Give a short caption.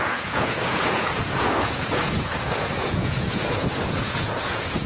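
Steady rushing noise of a burning house being hosed down by firefighters, the water jet and the fire blending together, with wind on the microphone.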